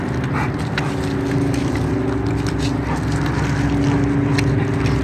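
A steady motor hum with a couple of steady pitched tones, with a few light clicks over it.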